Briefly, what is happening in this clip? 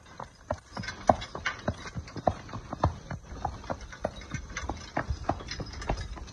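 Draft horse's hooves clip-clopping on a concrete drive at a walk.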